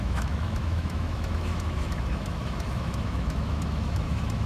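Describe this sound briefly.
Engine and tyre noise heard from inside a vehicle's cab driving on wet pavement: a steady low rumble.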